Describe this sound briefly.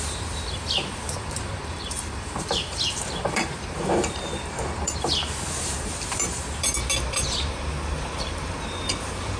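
Forks and spoons clinking against plates and small tea glasses at a table, in scattered short clinks, while birds chirp.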